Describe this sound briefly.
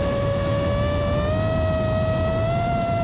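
Drone's electric motors and propellers whining steadily, the pitch drifting up and down a little as the throttle changes, over a low rushing noise.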